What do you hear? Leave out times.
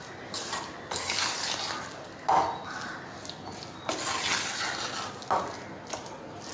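Rice flour dough being mixed in a stainless steel bowl with a metal spoon and by hand: irregular clinks and knocks of metal against the bowl, between short stretches of scraping and rubbing.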